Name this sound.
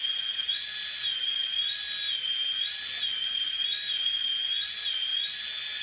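hydraulic pump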